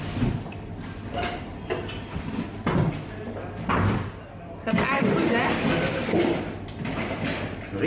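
Voices talking, with two sharp knocks about two and a half and three and a half seconds in.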